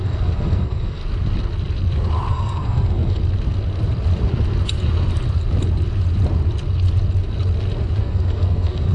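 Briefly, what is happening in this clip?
Steady low rumble of a gravel bike riding on tarmac: air rushing over the camera's microphone with the hum of road tyres on the asphalt.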